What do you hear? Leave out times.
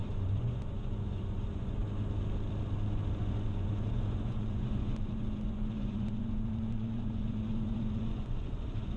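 Car engine and tyre noise heard from inside the cabin while driving uphill on a mountain road: a steady low engine hum over road rumble.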